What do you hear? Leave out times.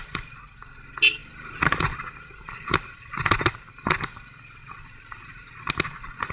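Royal Enfield motorcycle's single-cylinder engine running steadily under load on an uphill ride, with repeated sharp knocks and rattles as the bike jolts over a rough gravel and rock road.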